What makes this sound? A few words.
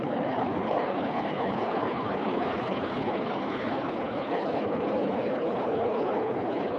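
rocket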